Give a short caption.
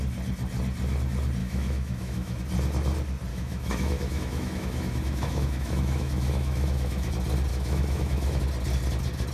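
Chevrolet 327 small-block V8 in a 1962 Impala SS running steadily with an even exhaust note, among its first runs after decades off the road.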